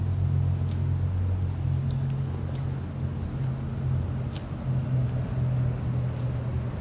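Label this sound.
road traffic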